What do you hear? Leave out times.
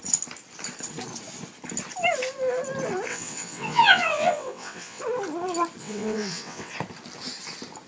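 Pug puppies play-fighting.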